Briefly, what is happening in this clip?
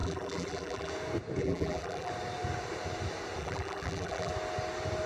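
Hitachi 350 tracked excavator's diesel engine running steadily under load as it digs and lifts a bucket of sand.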